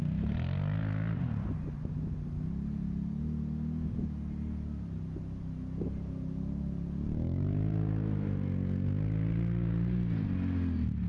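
2012 Can-Am Renegade 1000 ATV's V-twin engine revving, its pitch rising and falling with the throttle. It grows louder about two-thirds of the way through as the quad comes closer.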